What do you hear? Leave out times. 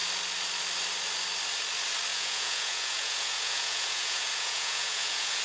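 Corded electric drill spinning a chopstick pressed into a wooden block, the motor running steadily under load as the friction chars the wood and makes it smoke.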